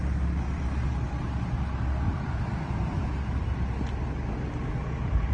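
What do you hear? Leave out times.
Steady low engine rumble.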